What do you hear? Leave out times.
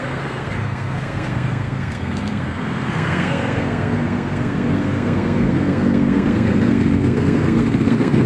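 Road traffic passing close by.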